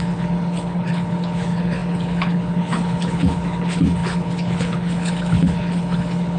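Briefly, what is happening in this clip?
Steady low hum under small clicks from hands and chopsticks working at food on plates.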